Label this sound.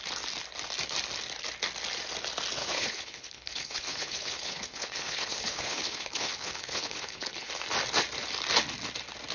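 packaging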